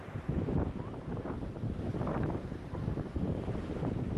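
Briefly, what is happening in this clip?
Wind buffeting a phone's microphone.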